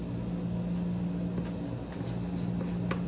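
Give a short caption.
Steady mechanical hum of kitchen equipment.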